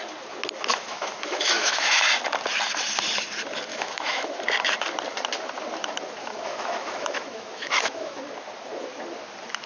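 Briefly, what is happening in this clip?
Domestic pigeons cooing, among scattered sharp clicks and short bursts of rustling noise.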